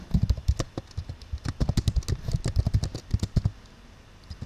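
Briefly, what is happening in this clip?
Computer keyboard typing: runs of quick keystrokes with short pauses between them.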